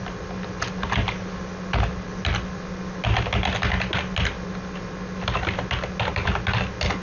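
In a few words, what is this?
computer keyboard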